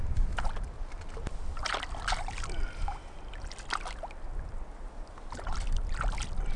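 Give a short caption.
A hooked trout splashing in shallow lake water at the shoreline as it is drawn in and grabbed by hand, a handful of short, sharp splashes. A steady low rumble of wind on the microphone runs underneath.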